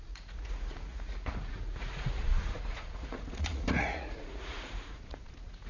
WLD atelier in NDSM yard hall
short visiting my atelier in the monumental NDSM yard building; because it is a hot sunday there are not much artists, the scaters in the indoor scating hall has taken over the sounds in the mainhall; entering my atelier and hearing the playback of a part of a soundscape "the animal shop" mixed with ateliersounds
Amsterdam, The Netherlands, 18 July 2010